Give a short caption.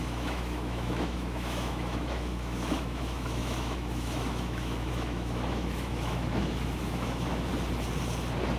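A small wooden motorboat under way: its engine runs at a steady low hum while water rushes along the hull, with wind buffeting the microphone.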